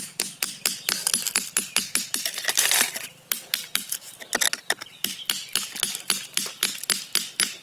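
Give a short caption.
Pointed steel rod striking and chipping hard, gravelly soil around a buried stone.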